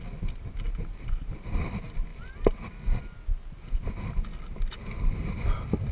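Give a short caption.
Wind buffeting an action camera's microphone, a low rumble with scattered small clicks.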